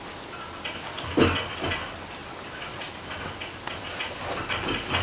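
Puppy's claws scratching and tapping on a towel-covered wooden ramp and platform as it clambers about: a string of light scuffs and ticks, the loudest about one and a half seconds in.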